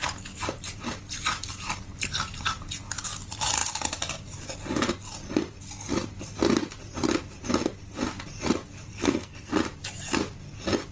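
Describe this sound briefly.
A person biting and chewing chunks of hard clear ice.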